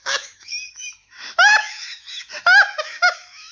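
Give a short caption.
A person laughing wildly, like a madman, in long fits of rapid bursts broken by short pauses.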